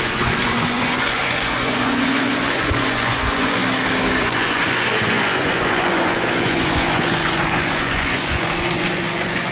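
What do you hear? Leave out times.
Kato N scale GE ES44AC model locomotive running along the track.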